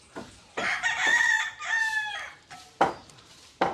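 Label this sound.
rooster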